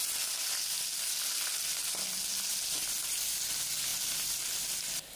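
Chopped onion sizzling loudly as it drops into hot oil in a kadai with frying green chilli and whole spices, with a couple of faint taps in the middle. The sizzle cuts off suddenly near the end.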